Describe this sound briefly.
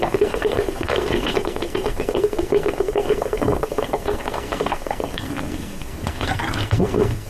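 A man gulping from a 2-litre plastic beer bottle tipped up to his mouth.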